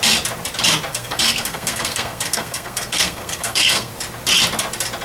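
Hands pushing soft plastic water-cooling tubing onto a barb fitting: a string of short, irregular scuffs and rubs of tube on fitting.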